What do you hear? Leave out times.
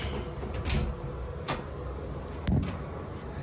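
A few sharp knocks and clatters.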